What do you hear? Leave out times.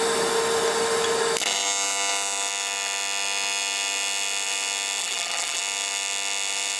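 Longevity Innovator 255i AC TIG arc welding aluminium with the pulse switched on.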